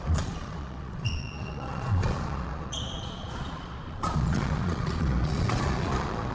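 Badminton rally in an echoing sports hall: sharp racket hits on the shuttlecock, a few seconds apart, and court shoes squeaking briefly on the floor twice as the players move.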